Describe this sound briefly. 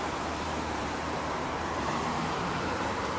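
Steady traffic on a busy multi-lane boulevard: cars passing through an intersection, tyre and engine noise with several louder pass-bys.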